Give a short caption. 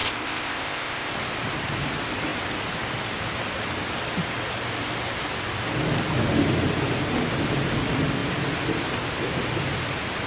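Steady rain falling on foliage, with scattered sharp taps of nearby drops.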